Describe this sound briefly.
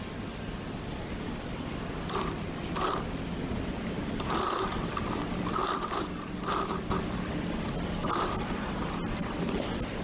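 Forest ambience from a nest-camera microphone: many very high, squeaky bird chirps over a steady hiss, broken by sharp clicks and knocks.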